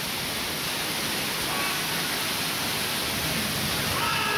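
Heavy storm rain and wind, a steady even hiss.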